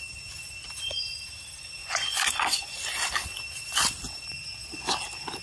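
Footsteps crunching and rustling in dry fallen leaves, in scattered bursts from about two seconds in, over a steady high-pitched insect drone.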